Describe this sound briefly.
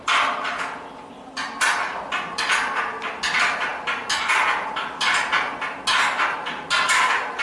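Steel spanner clinking and knocking against the bolt heads and steel rail clips of a lift guide rail as the rail-to-bracket bolts are tightened.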